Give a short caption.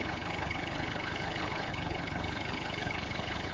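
A tractor engine runs steadily.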